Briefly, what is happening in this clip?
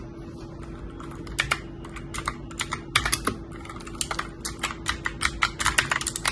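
Typing on an HP GK400F mechanical gaming keyboard.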